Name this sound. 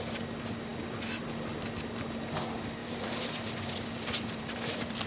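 cotton swab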